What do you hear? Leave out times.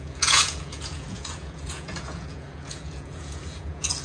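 Tableware clinking now and then as people eat, with scattered sharp clicks of utensils on plates and bowls.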